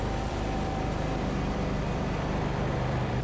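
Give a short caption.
Ride-on front-deck mower engine running steadily.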